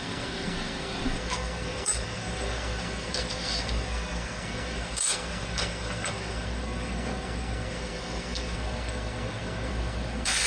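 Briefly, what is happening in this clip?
Steel toe clamps and fixturing hardware clinking and tapping against a steel machine table.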